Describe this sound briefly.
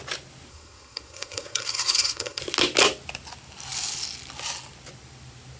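Hands handling and opening small plastic toy containers: scattered sharp plastic clicks and snaps between soft rustles.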